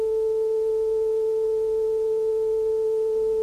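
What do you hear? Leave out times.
Television closedown tone.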